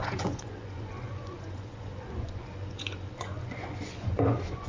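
Fork working minced meat in a ceramic bowl: faint, soft squishing with small ticks, and one sharp click about four and a half seconds in.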